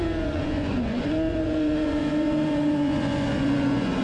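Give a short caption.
Honda CBR600RR inline-four engine at high revs under hard riding on track.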